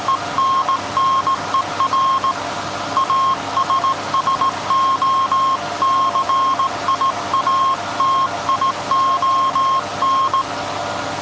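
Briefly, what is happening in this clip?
Morse code for the SAQ transmission, heard as a tone of about 1 kHz keyed on and off in dots and dashes with short pauses between groups. Under it runs the steady machine hum of the running 1924 Alexanderson alternator.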